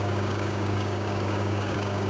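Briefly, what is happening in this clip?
Milling machine running steadily, its spindle motor giving an even hum, while a spot drill spots hole positions in an aluminium block.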